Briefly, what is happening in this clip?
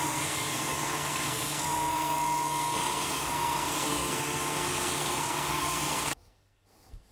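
Long-belt sander running.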